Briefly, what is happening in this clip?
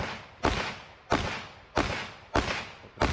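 Handgun fire at steel plate targets.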